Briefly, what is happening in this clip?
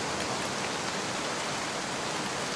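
Steady rain-sounds recording: an even hiss of falling rain with faint scattered drop ticks, unchanging throughout.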